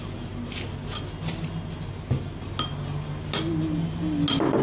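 Utensils clinking against mixing bowls: a single clink about three and a half seconds in, then a quick cluster of sharp, louder clinks near the end.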